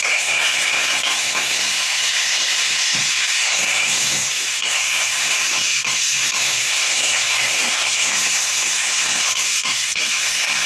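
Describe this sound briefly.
Butter sizzling as it melts in a hot stainless steel pan, while a utensil stirs it around and scrapes and clicks against the pan.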